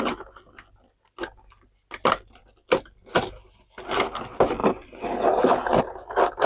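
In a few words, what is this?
blister pack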